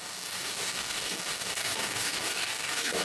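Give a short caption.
Chicken pieces deep-frying in hot oil in a Cuisinart electric deep fryer.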